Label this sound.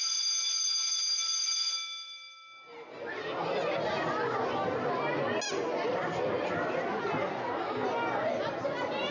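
school bell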